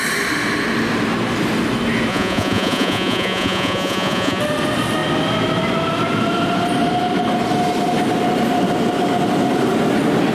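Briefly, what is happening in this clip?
Keikyu 1500-series electric train pulling out of an underground station: its traction motors whine, rising in pitch as it accelerates, over the steady rumble of the cars rolling past.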